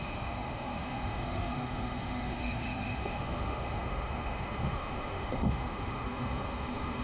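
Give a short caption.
Adelaide Metro 4000 class electric railcar standing at the platform, its onboard equipment giving a steady hum with a high whine.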